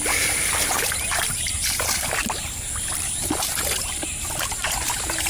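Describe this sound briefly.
Irregular small splashes, drips and wet squelches of hands and bare feet working through shallow muddy water and mud while groping for fish by hand.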